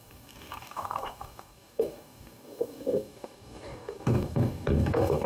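Blended coffee pouring briefly from a blender jar into a glass beaker, then a cluster of clunks and rattles near the end as the jar is set back down onto the blender's motor base.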